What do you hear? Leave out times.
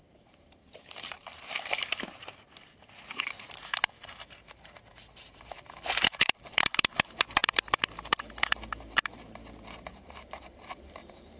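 Quick runs of clicking and rattling from a small white terrier trotting on a concrete sidewalk, picked up by a camera strapped to its back.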